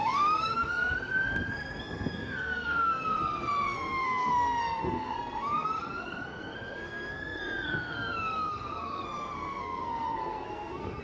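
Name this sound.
fire engine siren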